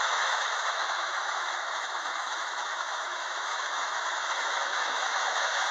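Lionel 8203 Penn steamer toy electric locomotive running on its track while pulling seven cars, its motor and wheels making a steady rattling run.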